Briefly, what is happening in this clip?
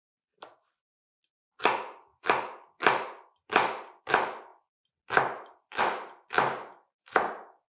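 Kitchen knife chopping red onion on a wooden cutting board: a few light knocks.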